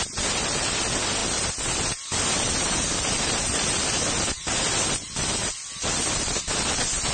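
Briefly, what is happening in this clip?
Handheld angle grinder grinding a welded joint on a steel square-tube frame.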